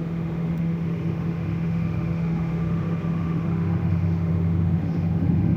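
Brinjal bajji deep-frying in a kadai of hot oil: a steady, faint sizzle over a constant low hum, the fritters nearly golden brown.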